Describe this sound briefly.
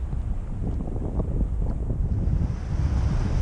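Wind buffeting the camera microphone as a heavy low rumble, with water lapping and small splashes against the board.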